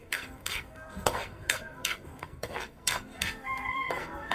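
Metal spatula scraping and knocking against a steel wok, about two strokes a second, while egg yolks are stirred into a thick cream sauce. Near the end a held pitched call sounds in the background.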